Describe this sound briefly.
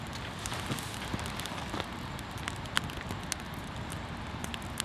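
Firewood burning in a metal fire pit, crackling steadily with frequent sharp irregular pops.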